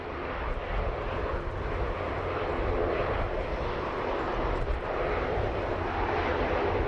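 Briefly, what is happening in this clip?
Airbus A330-800neo's twin Rolls-Royce Trent 7000 turbofans running at taxi power as the airliner rolls past, a steady jet engine rumble and hiss.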